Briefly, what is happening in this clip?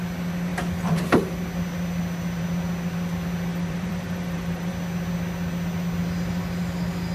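Daewoo Puma 2000SY CNC lathe running with a steady machine hum.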